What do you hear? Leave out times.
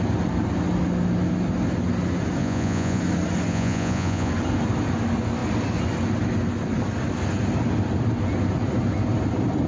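Steady road noise inside a car driving at highway speed: tyre noise on the road surface over a low, even engine drone.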